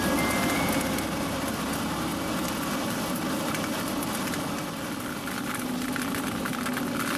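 Heavy rain and wind beating on a car, heard from inside: a loud, steady rush with a low rumble and a fine patter of drops.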